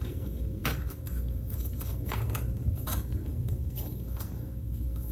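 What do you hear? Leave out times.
Stiff clear plastic blister packaging being pried open and handled: scattered crackles and clicks of the plastic.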